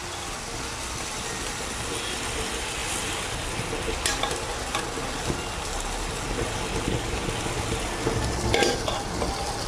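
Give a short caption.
Chickpea masala gravy sizzling and bubbling in a non-stick frying pan over a gas flame, with a few sharp knocks of a wooden spatula against the pan. A low steady rumble from the burner runs underneath.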